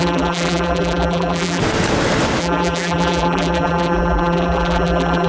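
Strong wind blowing steadily against and around a tent, heard from inside, with a few brief rustles of a nylon stuff sack as a sleeping bag is packed into it and its drawstring pulled.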